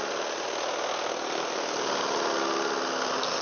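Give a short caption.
Mollar MLR-CID20500-U cordless impact drill running steadily under load, driving a 20 mm masonry bit into a masonry block on speed 2.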